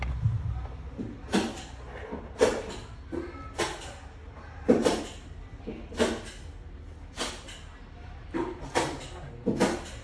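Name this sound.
metal parts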